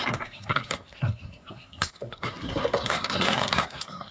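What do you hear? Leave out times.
Plastic bags crinkling and rustling in irregular bursts, with styrofoam packing beads shifting and clicking in a cardboard box as the bags are pulled out of them.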